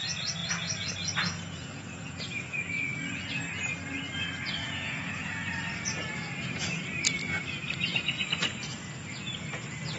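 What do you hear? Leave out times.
Small birds chirping and trilling in repeated bursts over a steady low rumble, with scattered crisp clicks as a goat bites and chews a leaf.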